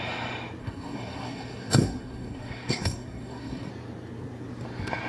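Two sharp metallic clicks about a second apart as small parts of a Bear Edge pocketknife are handled and fitted back together, with a person breathing out at the start and again near the end.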